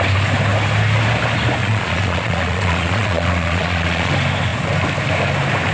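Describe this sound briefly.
Steady outdoor background noise: wind on the microphone over a steady low hum.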